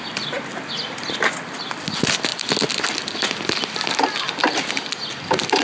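Footsteps in slide sandals slapping and scuffing on concrete as a bicycle is walked alongside, with irregular sharp clicks and a few brief squeaks.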